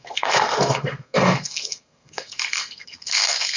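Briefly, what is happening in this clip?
A cardboard hockey-card hobby box is opened and its wrapped packs handled.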